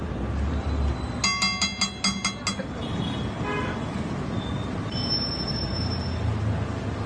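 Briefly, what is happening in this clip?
Steady street traffic noise.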